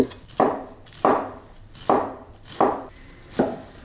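Cleaver chopping radish greens on a wooden table: about six chops in four seconds at an uneven pace, each a sharp knock of the blade through the leaves onto the wood.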